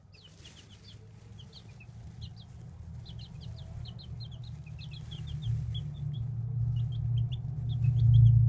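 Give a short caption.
Baby chicks peeping continuously, a rapid series of short, high, falling peeps.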